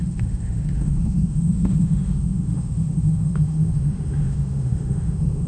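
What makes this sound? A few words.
wind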